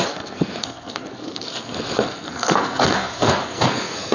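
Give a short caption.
Black plastic stretch wrap and packing tape being slit and torn off a cardboard box.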